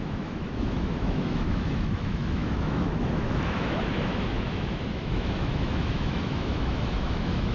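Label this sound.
wind and surf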